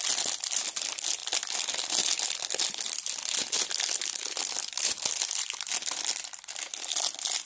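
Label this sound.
plastic bag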